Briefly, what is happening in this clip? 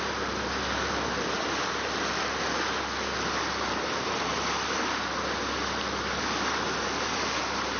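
Motor yacht under way: water rushing along the hull and wind buffeting the microphone over a steady low engine hum.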